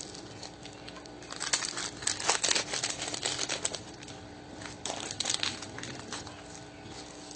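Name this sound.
plastic bag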